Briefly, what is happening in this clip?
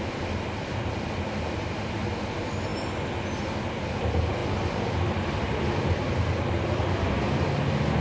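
Cabin sound of a 2011 NABI 40-SFW transit bus under way: its Cummins ISL9 inline-six diesel and ZF Ecolife automatic transmission running, with a steady low rumble of engine and road noise.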